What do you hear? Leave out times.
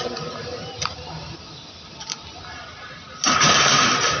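Caged hill myna: a few sharp clicks and taps.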